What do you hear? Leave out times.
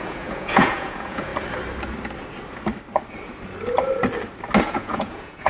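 Plastic cabinet panels being fitted together by hand: several sharp plastic clicks and knocks.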